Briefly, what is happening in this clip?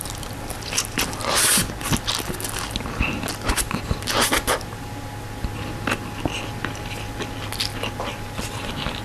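Close-miked eating of glazed frankfurter sausages and white rice.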